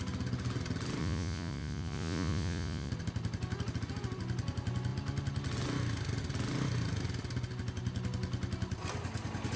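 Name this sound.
motorcycle engine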